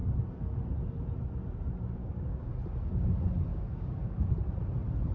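Tyre and road noise heard inside the cabin of a Rivian R1T electric pickup at highway speed on new Falken Wildpeak AT all-terrain tyres: a steady low rumble.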